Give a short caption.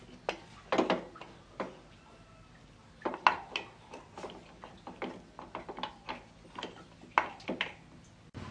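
Sharp metallic clicks and knocks of parts and tools being handled.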